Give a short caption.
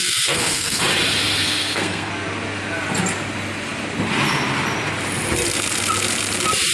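Egg-tray card dispenser and conveyor running, with a mechanical clatter and hiss.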